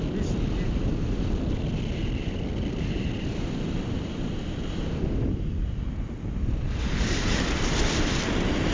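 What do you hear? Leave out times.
Airflow buffeting the microphone of a camera on a paraglider in flight.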